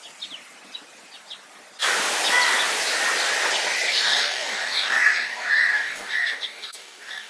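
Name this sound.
frying food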